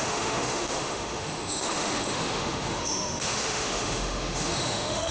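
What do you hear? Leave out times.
Badminton rally.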